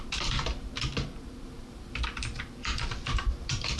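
Typing on a computer keyboard: quick runs of keystrokes, with a pause of about a second between two bursts.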